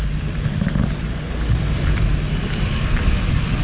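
Steady low rumble of wind on the microphone and road noise from a moving ride, with a brief louder thump about a second in.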